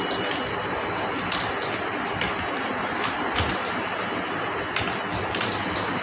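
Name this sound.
computer keyboard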